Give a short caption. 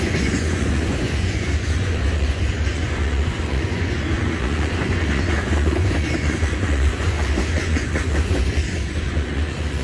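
Black tank cars of a freight oil train rolling past, a steady loud noise of steel wheels running on the rails.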